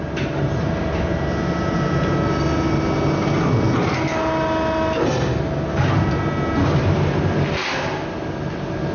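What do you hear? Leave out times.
Large 300-ton, 4-metre hydraulic press brake running while bending long steel sheet, a steady machine sound with held tones and a few sharp metallic knocks.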